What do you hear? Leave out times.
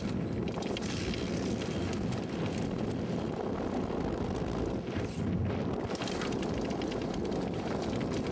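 Wind noise on a helmet-mounted camera's microphone during a fast mountain-bike descent on a dirt trail, with tyre noise and frequent short rattles and knocks from the bike over rough ground.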